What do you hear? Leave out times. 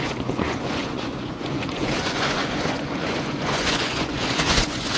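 Wind noise on the microphone over the steady hum of a swarm of honeybees, with gloved hands and sleeves rubbing and scraping on the tree bark.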